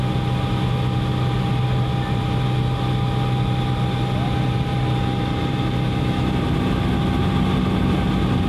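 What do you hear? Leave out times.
Helicopter cabin noise in flight: the steady drone of the engine and rotor with a constant high whine over it.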